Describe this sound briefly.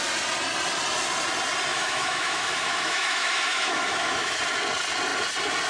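Steam from a homemade gasification boiler blasting out of a hand-held discharge pipe.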